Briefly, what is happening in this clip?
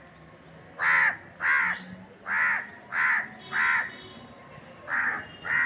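Crows cawing repeatedly, in runs of three to six calls with short gaps between the runs.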